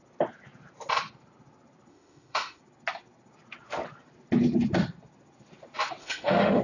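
Scattered handling noises: short rustles and knocks, with fuller rustling a little past the middle and a sharp click near the end, as a paper instruction sheet is picked up and unfolded.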